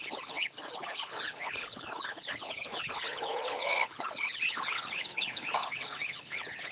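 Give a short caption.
A flock of free-range chickens clucking, with a constant chorus of rapid, high, falling chirps over it.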